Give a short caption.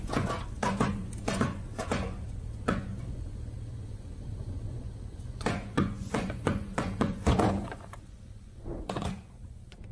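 Aluminium drink cans crunching and popping one after another as a car tyre rolls over them and crushes them, bursting them open so the soda spills out.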